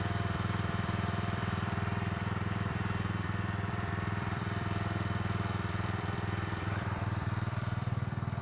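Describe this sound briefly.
1968 Gravely Commercial 12 walk-behind tractor's Kohler engine running steadily while pushing snow with a front plow blade, its pitch shifting slightly a few times as the load changes.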